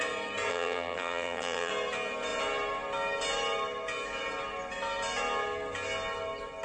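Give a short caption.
Full peal of five electrically rung church bells tuned to an A-flat major scale (A♭3, B♭3, C4, D♭4, E♭4).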